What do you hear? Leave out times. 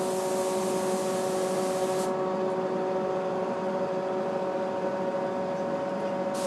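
Air spray gun hissing as it sprays finish onto a Les Paul guitar body: two short bursts.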